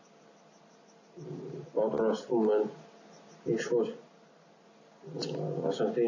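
A man speaking in short phrases with pauses between them, heard over a video-call connection.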